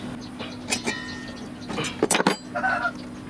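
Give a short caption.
A few sharp metal clinks and knocks as a table saw's blade and arbor nut are worked loose by hand and with a wrench.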